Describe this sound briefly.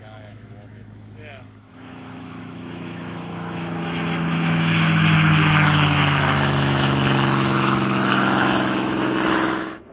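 P-51 Mustang Merlin V-12 engines in a run of separate shots.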